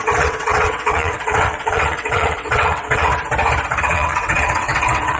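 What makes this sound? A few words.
tractor engine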